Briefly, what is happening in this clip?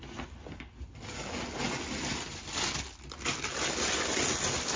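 Plastic grocery bags and packaging crinkling as groceries are handled and unpacked, with small knocks and clicks of items being set down.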